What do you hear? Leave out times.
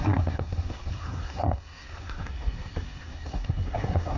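A windsurf board planing at speed over chop: water rushing and hissing under the hull, with frequent sharp splash hits as it slaps through the waves, over a heavy low rumble of wind buffeting the microphone.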